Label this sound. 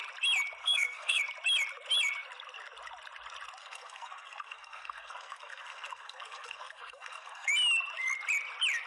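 leafbird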